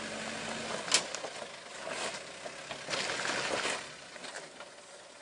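A 4x4's engine running slowly off-road, with a sharp crack about a second in and bursts of crunching noise around two seconds and again from about three to four seconds in.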